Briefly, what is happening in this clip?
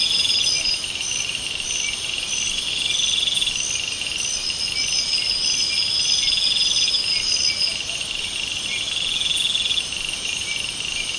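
Night-time insects chirping.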